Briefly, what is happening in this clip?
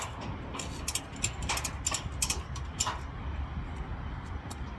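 Scattered sharp metal clanks and clicks from hands-on work at the rear of a steel car-hauler trailer, over a steady low rumble.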